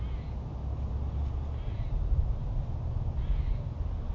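Wind buffeting the microphone with a steady low rumble, while a bird calls three times, short calls about a second and a half apart.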